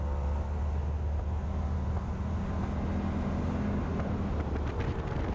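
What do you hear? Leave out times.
Mercury 300XS outboard, a V6 two-stroke, pushing a bass boat at high speed: a loud, steady engine drone whose pitch shifts slightly now and then.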